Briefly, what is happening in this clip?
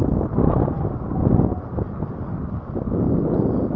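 Wind buffeting the microphone of a handlebar-mounted camera on an electric bike riding over cracked, potholed asphalt, with uneven jolts and rattles from the rough surface.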